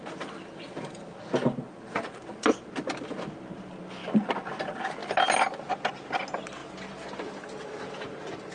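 A small metal hand tool clinking and scraping against a cement planter and through gritty sand-and-gravel potting mix. There are irregular taps and scrapes, with a sharp knock about two and a half seconds in and a louder cluster of clinks just before six seconds.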